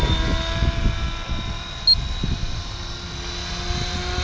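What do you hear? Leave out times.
Electric RC helicopter (S four Concept with a Scorpion 4025-890 brushless motor on 6S) flying overhead.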